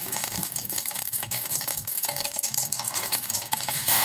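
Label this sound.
frying food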